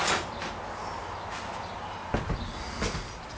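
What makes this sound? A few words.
machine door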